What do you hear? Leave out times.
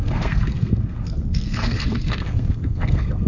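Wind rumbling on the microphone over small waves lapping at a kayak, with short bursts of splashing as a hooked redfish thrashes at the surface.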